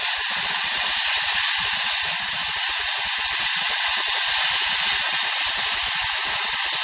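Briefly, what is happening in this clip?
Oxy-fuel cutting torch hissing steadily as it cuts steel plate.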